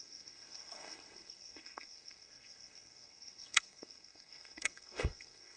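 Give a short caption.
Steady high-pitched drone of insects, with a few sharp clicks.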